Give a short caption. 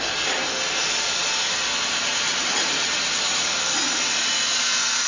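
Laminating film being pulled off its roll on a flatbed laminator, a rough, steady rasping hiss.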